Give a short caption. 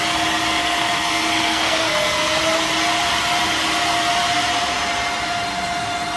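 Electric high-speed floor polisher (C8) running steadily on wet concrete, its motor giving a loud, even whine with a rushing hiss.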